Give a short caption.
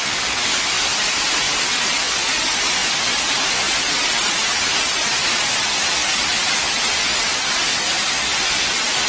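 Floodwater pouring down the stairs into a flooded underground metro station.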